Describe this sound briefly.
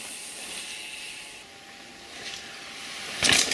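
Downhill mountain bikes riding a rough dirt trail: tyre noise and the rattle of the bikes over the ground, with sudden knocks and clatters several times. The sound changes abruptly a few times as the shots cut.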